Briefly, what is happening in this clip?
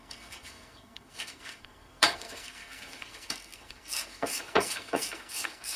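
Small metal clicks and clinks as cam chain, sprocket and tools are handled at a scooter engine's open cylinder head.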